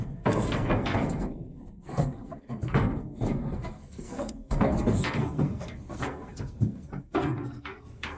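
Calves moving about inside a metal livestock trailer: irregular knocks, bangs and scuffing of hooves and bodies against the metal floor and sides.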